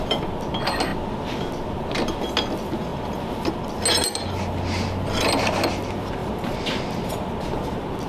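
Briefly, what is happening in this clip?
Clicks and knocks of a steel bracket being handled and clamped in a bench vise.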